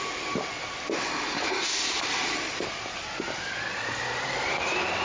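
Footsteps on a brick cobblestone path, a little under two steps a second, over a faint steady hiss, with a brief rush of noise about one and a half seconds in. Over the last couple of seconds a thin whine rises in pitch and then holds steady.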